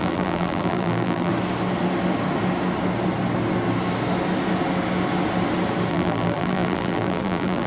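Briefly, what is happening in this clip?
Towboat's diesel engines running with a steady low drone and hum, pushing loaded coal barges through the lock.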